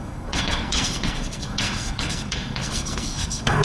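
Chalk writing on a chalkboard: a string of short, sharp taps and scrapes, about a dozen strokes coming irregularly as words are written.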